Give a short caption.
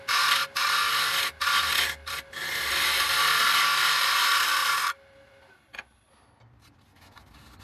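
Bowl gouge cutting a spinning mallee burl disc on a wood lathe, in several passes with short breaks.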